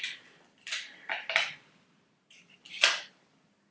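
Short crackles as a small plastic capsule mask pot is handled and opened, then a sharp sniff near the end as the cream is smelled.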